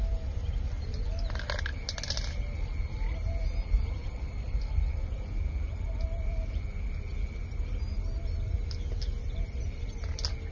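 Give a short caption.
Outdoor ambience: a low wind rumble on the microphone and a steady high-pitched drone, with a handful of scattered short clicks and knocks.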